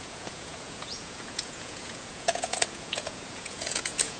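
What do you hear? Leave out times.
Mountain gorilla biting and chewing celery stalks.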